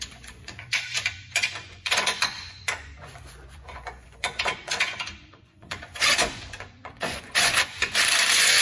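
Cordless electric ratchet running in a series of short bursts as it runs down and tightens a bolt on a steel winch mounting plate, with a longer run of about a second and a half near the end.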